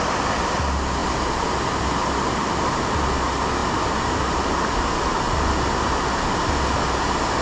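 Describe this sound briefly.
Steady rush of a shallow river flowing over stones and small rapids, with wind buffeting the microphone in irregular low gusts.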